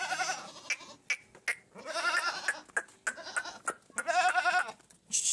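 Barbari goats bleating: three main wavering bleats, each under a second, spaced about two seconds apart, with a shorter call between the second and third. A few sharp clicks fall between the first two bleats, and a brief hiss comes near the end.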